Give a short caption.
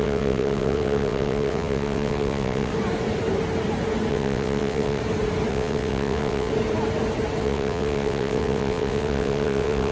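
Idling coach bus: a steady mechanical drone with a constant hum tone.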